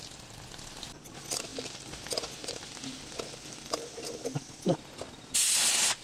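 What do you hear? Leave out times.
Cornflour-coated chickpeas deep-frying in hot oil.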